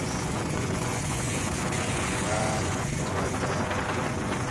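Motorcycle ride: the engine runs steadily under a constant rush of wind buffeting the microphone.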